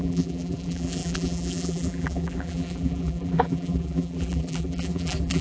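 Wood fire crackling, with scattered sharp pops over a low steady rumble, and the wet squish and drip of a lime half being squeezed by hand.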